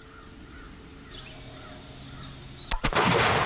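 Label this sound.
revolver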